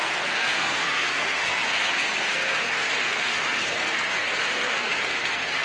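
Studio audience applauding, a long steady round that eases off slightly near the end.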